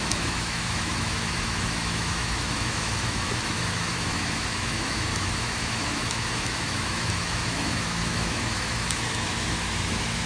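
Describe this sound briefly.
A steady low mechanical hum with an even hiss over it, with a few faint ticks scattered through.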